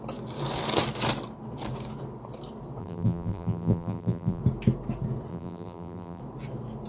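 Paper food bag crinkling and rustling as fried chicken is handled in it, with a quick run of soft low thuds partway through.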